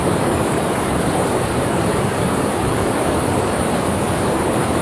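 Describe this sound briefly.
Steady rushing of a small waterfall cascading into a rock pool, an even wash of water noise that does not change.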